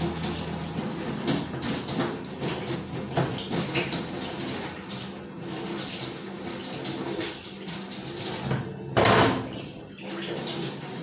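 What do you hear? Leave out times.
Tap water running and splashing onto metal gas-stove grates as they are rinsed in a sink.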